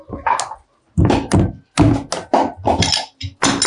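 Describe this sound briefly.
A series of irregular thuds and knocks.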